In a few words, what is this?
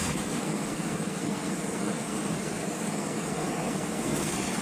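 gas burner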